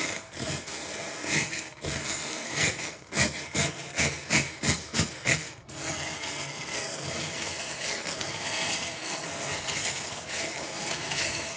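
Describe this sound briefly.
A hand raking and squeezing through a bowlful of small pearl beads: a dense clattering rattle of beads clicking and rubbing together.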